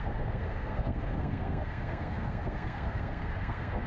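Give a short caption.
Steady rush of wind over the microphone of a racing cyclist's camera at speed, with constant low rumble and no breaks.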